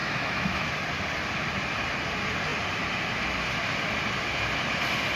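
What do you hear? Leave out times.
Road-rail truck hauling ballast hopper wagons along the track, its diesel engine running steadily under a constant rushing noise.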